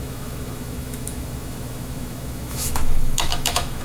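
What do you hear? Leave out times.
Computer keyboard typing in irregular bursts.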